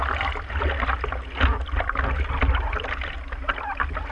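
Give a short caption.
Water splashing and sloshing around a surfboard as the surfer paddles, over a steady low rumble.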